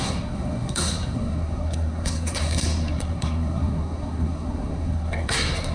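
Scattered light clicks and ticks of a hand tool working on the metal parts of a drop-target bank under a pinball playfield, sharpest about half a second in and near the end, over a steady low hum.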